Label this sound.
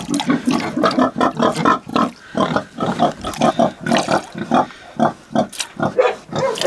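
pig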